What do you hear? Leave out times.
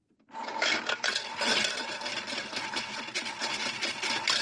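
Washmatic toy washing machine running.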